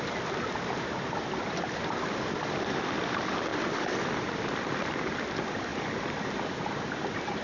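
Steady rush and trickle of running water, with a few faint ticks.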